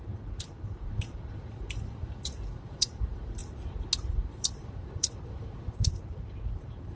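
Crunchy Taco Bell Diablo tortilla chips being chewed: crisp crunches about twice a second, over a steady low rumble from inside the car.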